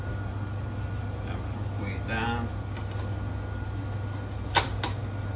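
Steady low hum from the Yamaha AST-C10 boombox, then two sharp clicks about a third of a second apart near the end as its CD is ejected.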